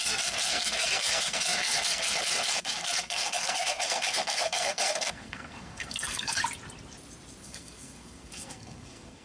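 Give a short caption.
Chopsticks scraping beaten egg through a stainless-steel mesh sieve into a glass bowl.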